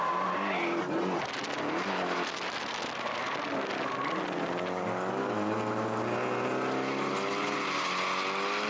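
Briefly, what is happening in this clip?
Nissan 180SX engine revving up and down repeatedly while the car drifts, heard from inside the cabin, with the tyres squealing at several points as they slide.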